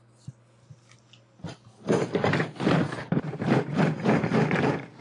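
Cardboard shipping box being opened: a few faint clicks, then from about two seconds in a dense run of rustling and scraping as the cardboard flaps are pulled back.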